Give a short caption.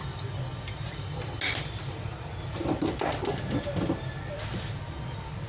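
Clicks and knocks from kitchen items being handled, over a low steady hum.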